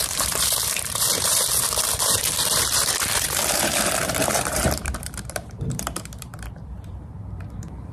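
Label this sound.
plastic bag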